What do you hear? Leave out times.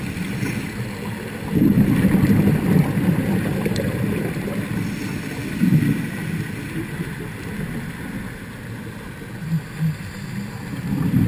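Scuba diver's regulator exhaust bubbles, heard underwater through the camera's waterproof housing.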